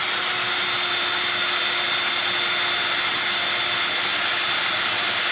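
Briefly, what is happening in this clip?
Cordless drill running steadily at one pitch, boring a hole down through a metal bracket into a 2x4, in three long runs.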